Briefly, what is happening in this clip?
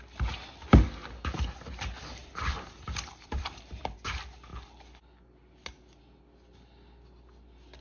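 Kitchen handling sounds while seasoning raw beef: irregular clicks, knocks and rustling of bottles, packaging and utensils.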